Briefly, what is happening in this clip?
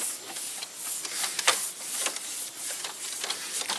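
Pad applicator scrubbing oil into solid-wood decking boards, with scattered light clicks and knocks against the wood.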